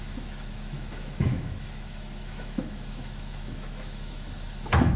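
Steady low workshop hum with two heavy knocks, one about one and a half seconds in and a louder one near the end, plus a lighter tap between them, from work on the truck's suspension.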